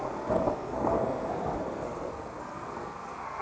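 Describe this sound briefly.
Car driving, heard from inside the cabin: a steady rumble of tyres and engine.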